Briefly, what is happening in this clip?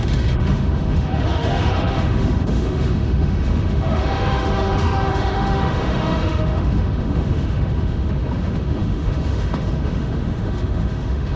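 Locomotive horn sounding five blasts, long and short in turn, with a train of covered hopper cars rolling past, its wheels rumbling and clicking over the rail joints.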